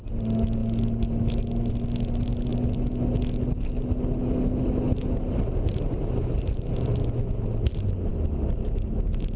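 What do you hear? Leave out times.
Nissan 240SX's engine heard from inside the cabin under hard driving, with road and wind noise.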